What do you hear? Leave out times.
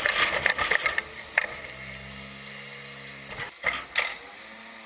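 Small side-loader garbage truck's cart lifter at work.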